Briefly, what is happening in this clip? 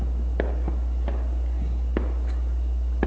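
Distant aerial fireworks going off: about six sharp, separate pops.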